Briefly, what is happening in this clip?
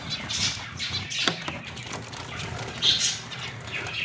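Budgerigars chirping and chattering in an aviary: many short, high chirps following one another without a break.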